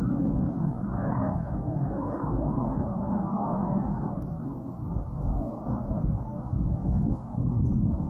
Apache helicopter flyover , windy day